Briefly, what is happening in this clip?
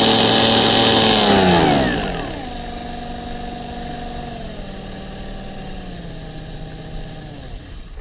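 Small DC motor run from a bench power supply.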